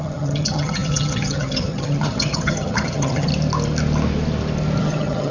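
Tamarind water being poured from a small bowl into a pot of water, with many quick drips and splashes starting about half a second in and thinning out near the end.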